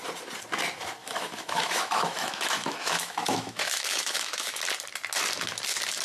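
Blind-box packaging being opened by hand: the cardboard box flap torn back and the black foil bag inside crinkling and rustling as it is pulled out and worked open, with many irregular sharp crackles.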